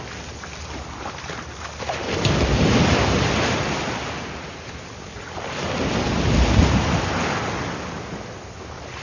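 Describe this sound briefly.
Sea surf washing onto a beach.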